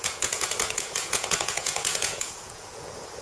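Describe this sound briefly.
Charcoal fire crackling under a brush cutter muffler set on a wire grill.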